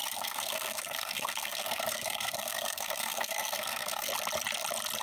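A thin stream of IPA wort pouring into the foamy wort in a plastic fermenting bucket, trickling and splashing steadily as the fermenter fills.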